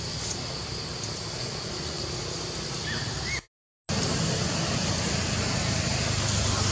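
Steady outdoor background noise: a low rumble with a thin, steady high hum above it and a few faint chirps. It cuts out completely for about half a second midway, then returns a little louder.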